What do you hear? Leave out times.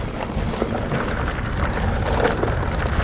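Specialized Rockhopper mountain bike ridden along a dirt trail: tyres rolling over the ground, with frequent knocks and rattles as the bike goes over bumps.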